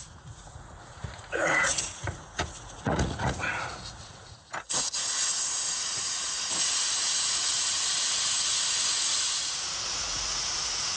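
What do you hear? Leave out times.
A few knocks.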